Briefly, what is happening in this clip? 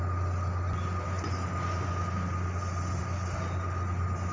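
Steady, loud low mechanical hum with a constant thin whine above it, and hiss that comes and goes.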